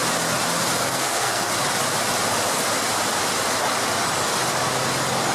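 The Soča river flowing: a steady, even rush of water.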